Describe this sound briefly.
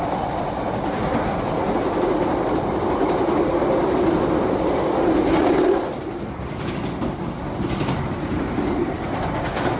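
A train running on rails: a steady rumble with scattered wheel clicks and rattles.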